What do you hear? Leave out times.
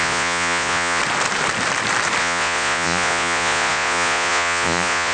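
Studio audience applauding, steady clapping that holds at an even level throughout.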